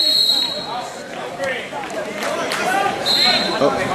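Referee's whistle blown twice, two short, steady high blasts about three seconds apart, with spectators' voices between them.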